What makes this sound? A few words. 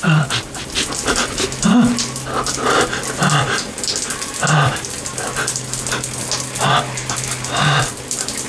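breathing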